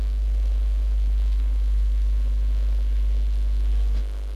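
Steady deep electrical mains hum with its overtones, picked up in the recording. It drops a little in level about four seconds in.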